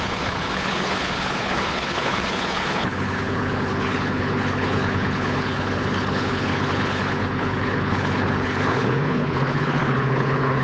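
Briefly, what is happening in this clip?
A fire engine's motor running steadily while it pumps water to the hose lines.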